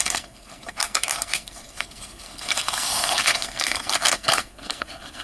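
Crinkly coffee-dyed parchment paper being handled and pressed down by hand, giving a run of short rustles and crackles, with a longer rustling hiss about three seconds in.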